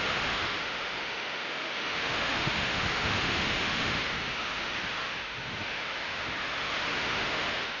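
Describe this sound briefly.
Steam hissing from LNER A1 Pacific steam locomotive 60163 'Tornado' as it starts away from a stand.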